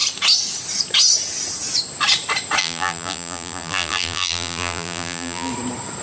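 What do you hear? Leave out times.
Birds chirping in several spells of quick, very high notes, with a few short rising calls between them, over a steady faint high-pitched tone.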